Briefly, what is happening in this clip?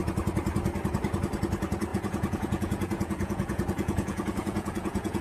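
A small fishing boat's engine running steadily while the boat is under way.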